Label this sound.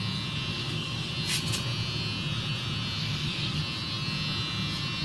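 hair clippers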